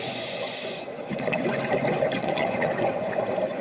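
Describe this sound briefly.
Scuba diver breathing through a regulator underwater: a short hiss on each inhalation.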